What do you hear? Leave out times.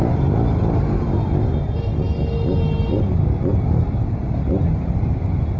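BMW R 1200 RT boxer-twin engine running as the bike creeps along in slow, heavy traffic: a steady low rumble. Other engines are heard.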